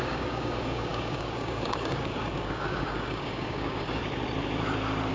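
Yamaha YZF 1000cc sport bike's inline-four engine running steadily at low revs under way, with a faint tick about two seconds in. The engine note strengthens and rises a little near the end.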